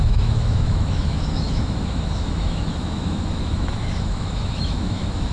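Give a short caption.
Outdoor dusk ambience.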